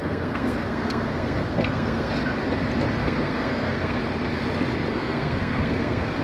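Small boat's engine running steadily under way, with a constant low drone and a wash of water and wind noise, and a few faint clicks.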